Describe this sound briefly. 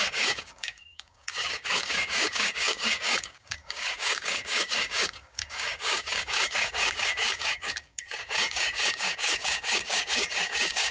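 Bow saw cutting through a small birch log in quick back-and-forth strokes.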